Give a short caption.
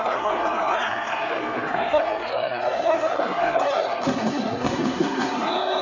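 Indoor hockey play in a large sports hall: sharp knocks of sticks striking the ball and the ball hitting the side boards, repeated at irregular moments. Underneath is a continuous wash of voices echoing in the hall.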